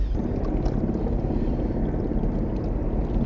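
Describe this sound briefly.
Wind buffeting the action camera's microphone.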